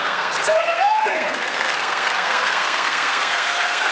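A large theatre audience applauding steadily after a punchline.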